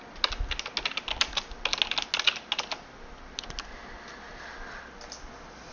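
Typing on a computer keyboard: a quick run of keystrokes for about two and a half seconds, then a few scattered clicks.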